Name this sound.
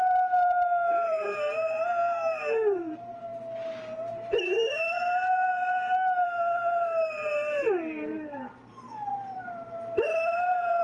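dog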